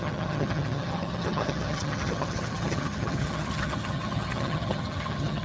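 Sonalika Worldtrac 75 Rx tractor's diesel engine running steadily under load as it pulls a Maschio rotavator. The rotavator's blades churn dry soil, with scattered small knocks over the low drone.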